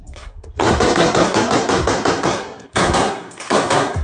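Daniel Defense DDM4 V7 Pro AR-15 rifle fired rapidly in semi-automatic, two fast strings of shots at about six or seven a second with a short break between them. Faint clicks come before the first shot.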